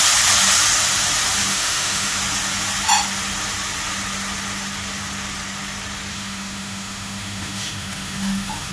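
Tamarind water just poured into hot oil and tempered spices in a kadai, sizzling and hissing, the sizzle dying down gradually as it settles toward a simmer. A single short clink about two and a half seconds in.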